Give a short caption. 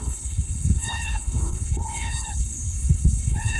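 A young kitten mewing.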